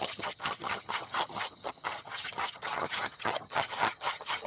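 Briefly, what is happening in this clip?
Shovel scraping and digging packed dirt off a buried concrete sidewalk, with many quick, irregular strokes.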